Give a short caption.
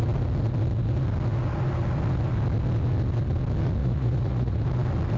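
Steady, loud low rumbling noise with a hiss above it, even and unbroken, picked up by an outdoor webcam microphone.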